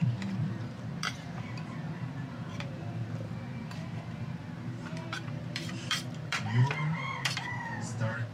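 Spoons and forks clinking and scraping against plates during a meal, in sharp scattered clicks, the loudest a few clustered about five and a half to seven and a half seconds in.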